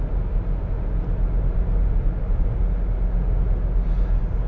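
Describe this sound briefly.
Steady road and engine rumble inside a car cabin at motorway speed.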